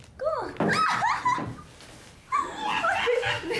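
A young woman's high-pitched squeals and laughter in two loud bursts, the first about half a second in and the second near the end.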